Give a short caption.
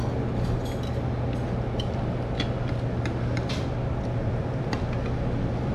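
Steady low hum of a small noodle shop's background, with scattered light clicks and clinks of spoons and chopsticks against soup bowls.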